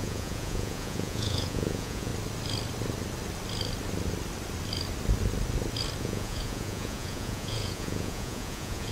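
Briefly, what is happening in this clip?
Domestic cat purring steadily close to the microphone, a low continuous rumble.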